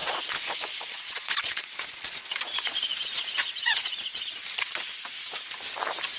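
A wet wipe rubbed over the glass of a rooftop solar panel: irregular scrubbing strokes with a few short squeaks.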